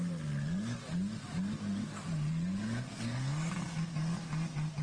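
Suzuki Samurai off-road trial vehicle's engine revving hard under load as it claws up a steep dirt slope, the revs swinging up and down repeatedly, then held steadier for the last couple of seconds.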